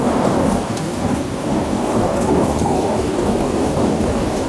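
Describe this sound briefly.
Steady heavy rain with low rolling thunder.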